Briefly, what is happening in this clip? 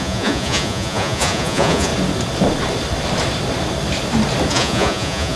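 Footsteps and small knocks from actors moving about a theatre stage, about a dozen at irregular spacing, over a steady hiss and hum of the recording.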